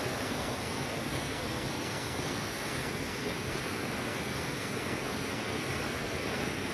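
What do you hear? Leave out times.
Steady rush of turbulent water pouring down a concrete spillway channel below an earth dam's flow-regulating outlet.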